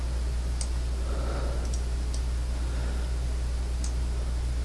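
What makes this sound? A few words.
computer mouse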